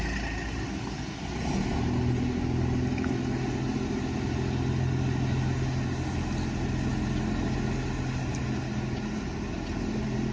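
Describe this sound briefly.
Steady drone of a boat engine running at cruising speed, with a rush of water and wind noise.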